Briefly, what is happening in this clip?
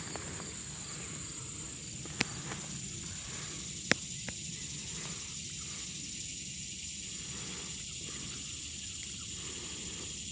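Outdoor insect chorus, a steady high-pitched trilling of insects, with a few sharp clicks scattered through it.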